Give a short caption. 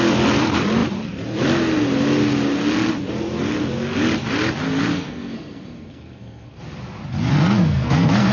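Monster truck engines revving hard in repeated bursts, the pitch climbing and dropping as the trucks accelerate, wheelie and race.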